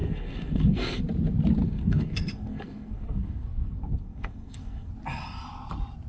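Wind and water noise around a small boat, with scattered light clicks and knocks of fishing tackle being handled, and a brief rough burst a little over four and a half seconds in.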